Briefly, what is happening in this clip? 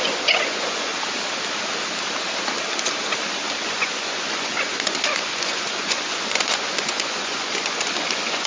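Split bamboo slats and poles clacking and knocking against each other as they are fitted into a hut wall.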